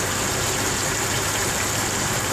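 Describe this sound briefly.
Salmon fillets sizzling steadily in melted butter in a nonstick wok, with two brief clicks.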